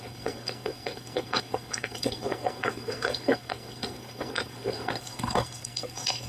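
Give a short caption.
Biting and chewing of a dry, crumbly chalk-like block.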